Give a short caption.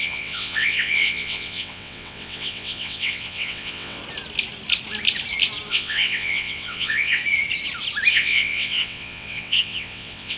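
Wild birds calling: rapid runs of chirps, mixed with short calls that slide downward, overlapping throughout, over a faint steady high hiss.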